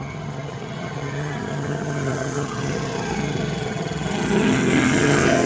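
Seibu 40000 series electric train pulling away and accelerating, its traction motors whining in several tones that climb in pitch as it gathers speed and grows louder. A steady high tone joins near the end.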